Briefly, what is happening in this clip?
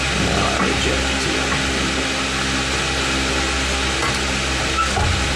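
A steady low hum with several even tones.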